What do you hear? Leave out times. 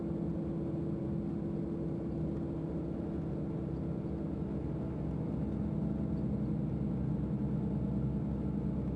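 Euro 5 diesel engine of a Mercedes-Benz Intouro coach idling steadily while the bus stands at a stop.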